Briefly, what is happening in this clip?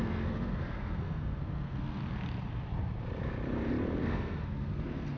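Single-cylinder four-stroke dirt bike engine running under way on a trail ride, its pitch rising and falling repeatedly with throttle and gear changes.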